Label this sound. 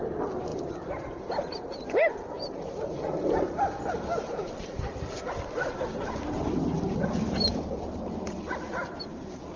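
dog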